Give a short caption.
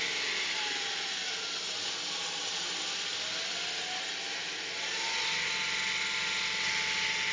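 Hydraulic diamond circular saw on a demolition robot wet-cutting through concrete slabs. It makes a loud, steady hiss and grind with a whine that dips and recovers in pitch several times as the blade loads.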